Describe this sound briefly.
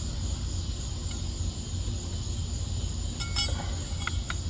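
Scattered light clicks and taps of small parts being handled at a car's steering column while the horn wire and column cover are fitted.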